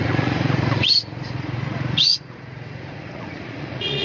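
A motor vehicle engine running with a steady low rumble that drops away sharply a little past two seconds in. Two short, rising whistle-like calls come about a second apart over it.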